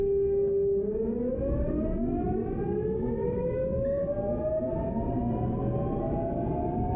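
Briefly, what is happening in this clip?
GEC Alsthom GTO-VVVF inverter and traction motors of a Seoul Metro 8000-series train accelerating.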